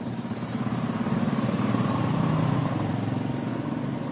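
An engine running with a fast, even pulse. It grows louder around the middle and eases off again.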